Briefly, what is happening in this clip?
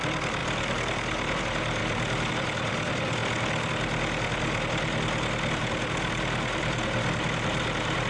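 Milling machine running steadily while a corner-rounding end mill cuts along the edge of a steel block: a steady motor hum under an even cutting noise.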